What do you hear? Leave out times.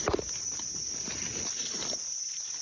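Dry leaf litter rustling as hands clear leaves around mushrooms growing on the forest floor, over a steady high insect drone.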